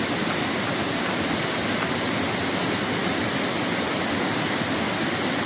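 Falling water from a waterfall, a steady, even rush with no breaks.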